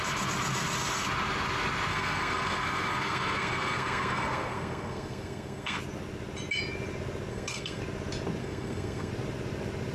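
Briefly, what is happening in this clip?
Metal lathe cutting a steel bushing.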